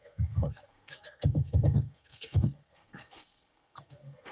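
Computer keyboard and mouse clicking quietly: a run of short, irregular taps and clicks.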